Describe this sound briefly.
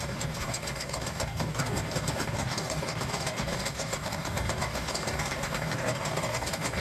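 Boat motor running at low speed.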